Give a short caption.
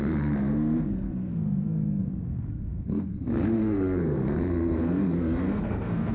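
Motocross bike engine revving hard and falling back over and over as the rider accelerates and backs off the throttle lap after lap, heard close from the bike's onboard camera.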